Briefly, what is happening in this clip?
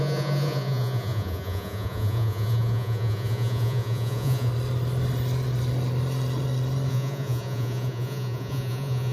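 A pulling tractor's diesel engine runs hard under full load as it drags a weighted sled, pouring out black smoke.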